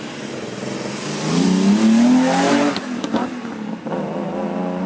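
Sports car engine blipped, its pitch rising for about a second and a half and then dropping back to a steady idle as the cars move off slowly, with a couple of short clicks in between.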